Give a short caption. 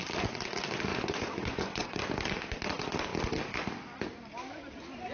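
A string of firecrackers going off in a rapid, continuous run of sharp bangs.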